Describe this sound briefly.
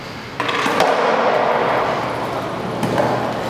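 Skateboard wheels rolling across a concrete floor.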